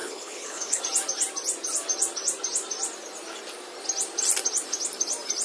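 Fast series of short, high chirps from a small animal, about four a second, in two runs with a brief pause around the middle.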